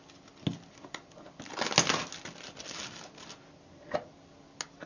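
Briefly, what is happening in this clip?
Smartphone retail packaging being opened by hand: plastic shrink-wrap tearing and crinkling, and the cardboard box and inner tray sliding and tapping, in a run of short scrapes and clicks.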